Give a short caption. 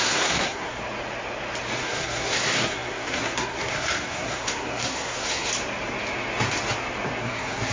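Scissor blade slitting the packing tape along the seam of a cardboard box.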